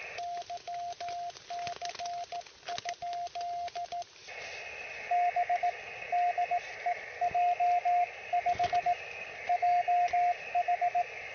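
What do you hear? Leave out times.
Morse code (CW) tones from a portable QRP HF transceiver.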